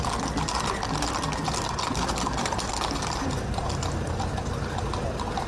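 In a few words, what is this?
horse hooves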